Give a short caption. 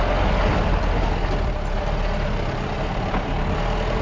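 Jeep engine running steadily under load with tyre and road noise on an off-road track, heard from inside the cab as a low, even rumble.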